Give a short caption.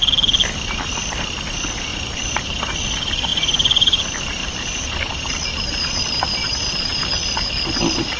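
Night insects chirping.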